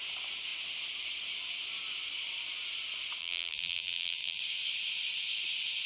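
A dense chorus of cicadas buzzing in the summer trees: a steady, high, hissing drone that gets louder about three and a half seconds in.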